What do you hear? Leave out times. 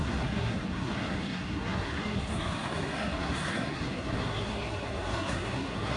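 FEC intermodal freight cars, trailers on flatcars and double-stack container cars, rolling steadily past close by. The steel wheels keep up a constant rumble and clatter on the rails.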